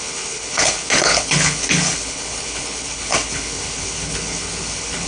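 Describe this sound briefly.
A Ragdoll cat's paws knocking and tapping against a glass door.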